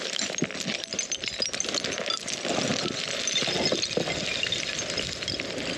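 Hiking boots skidding and crunching down a steep slope of loose shale. The flat rock plates clink and scrape underfoot in a continuous run of crunches.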